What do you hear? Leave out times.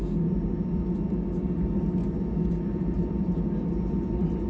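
Steady cabin noise inside an Airbus A320-214 while it taxis after landing: an even, low drone of the CFM56 engines and cabin air, with a thin steady whine. There are a few faint clicks along the way.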